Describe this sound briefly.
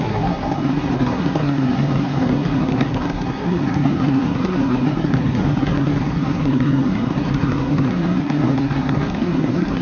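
Kubota tractor's diesel engine running steadily at road speed, a constant low drone heard from inside the cab.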